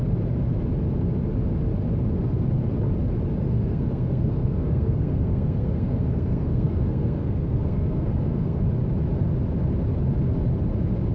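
Renault Megane IV's 1.5 dCi four-cylinder turbodiesel running flat out just under 4,000 rpm near its top speed, heard from inside the cabin as a steady, loud drone mixed with wind and road noise. The sound holds even with no gear change while the car slowly gains speed.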